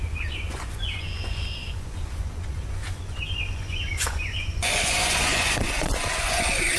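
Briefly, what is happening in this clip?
Outdoor ambience with a low steady hum and a few short bird chirps, with scattered light clicks.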